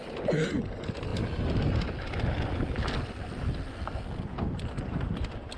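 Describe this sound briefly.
Mountain bike riding fast down a dirt singletrack: wind buffeting the microphone, tyres rolling over packed dirt, and frequent clicks and rattles from the bike over bumps.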